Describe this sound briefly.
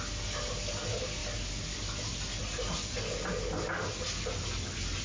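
A tap running steadily into a sink as hands are washed.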